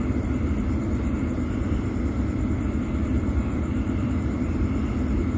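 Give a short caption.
Steady low rumble and hum of background noise.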